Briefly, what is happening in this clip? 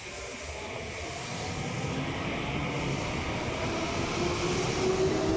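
Tokyo Metro 7000 series subway train departing.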